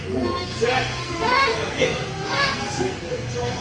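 Children's voices talking and calling out in short, high-pitched phrases, over a steady low hum.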